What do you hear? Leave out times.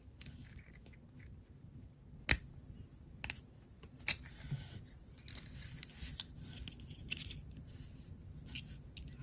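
Round-nose pliers working thin wire through a plastic bottle cap: faint scratching and handling, with a dozen or so sharp metal clicks scattered through.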